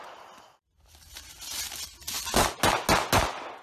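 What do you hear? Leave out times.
Semi-automatic pistol fired in quick strings.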